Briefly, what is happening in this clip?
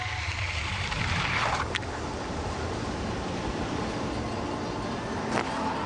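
Ski jumping skis running down an ice-track inrun.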